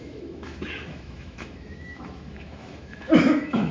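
Racing pigeons cooing in their loft: a low murmur of coos, then two louder, falling coos close together a little past three seconds in.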